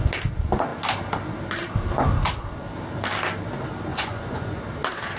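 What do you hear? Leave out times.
Steel binder clips clicking and clinking as they are handled at the gunwale of a wooden model dory and set down on a wooden tabletop: an irregular run of sharp metallic clicks.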